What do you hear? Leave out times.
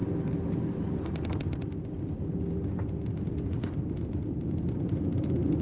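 Airbus A320 landing, heard from inside the passenger cabin: a loud steady rumble of engines and runway roll.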